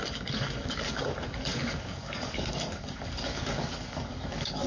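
Cardboard box and packaging being handled and opened: irregular rustling with scattered small clicks and knocks.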